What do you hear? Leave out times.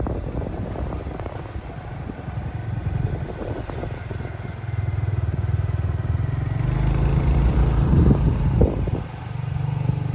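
Motorbike running along a bumpy dirt track, its sound swelling and easing as it goes, with knocks and rattles here and there.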